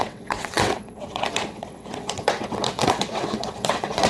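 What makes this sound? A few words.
ration pouch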